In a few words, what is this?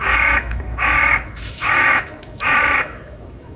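crow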